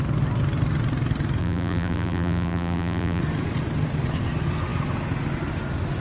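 A motor vehicle engine running steadily nearby, a low even hum.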